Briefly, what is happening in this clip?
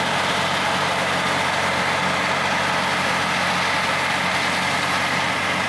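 Claas Jaguar forage harvester and John Deere tractor running together while chopping and blowing corn silage into a wagon.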